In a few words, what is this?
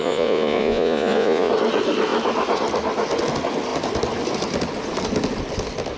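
model train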